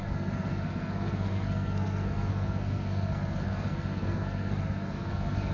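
Catamaran's diesel engines running steadily at low speed while motoring, a low even drone with a fast pulse; it fades out near the end.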